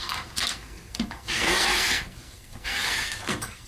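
Rotary cutter rolling along the edge of a quilting ruler, slicing through cotton fabric on a cutting mat: two cutting strokes of under a second each, with a few light clicks as the ruler and cutter are handled.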